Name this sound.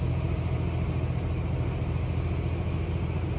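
truck engine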